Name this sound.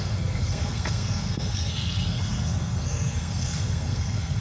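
ambience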